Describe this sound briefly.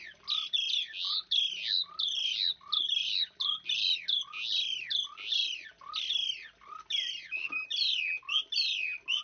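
Asian pied starling (jalak suren) calling loudly in a cage.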